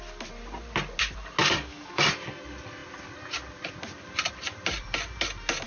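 Fishing rod and spinning reel being handled on a wooden table: a few sharp knocks and clicks in the first couple of seconds, the loudest just over two seconds in, then a run of lighter ticks.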